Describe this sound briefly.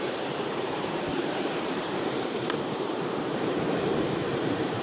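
Sea waves washing against the shore, a steady rushing noise.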